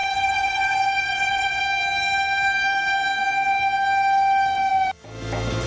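Horn of an Indian Railways locomotive hauling a passing passenger train: one long, steady single-note blast. It cuts off suddenly a little over four and a half seconds in and gives way to a deep low rumble.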